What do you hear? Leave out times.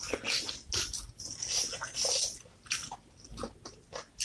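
Close-miked chewing and mouth noises of a person eating rice and bony local chicken curry by hand: irregular wet smacks and bites.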